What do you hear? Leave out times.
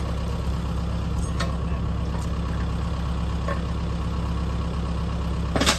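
Compact tractor engine idling steadily.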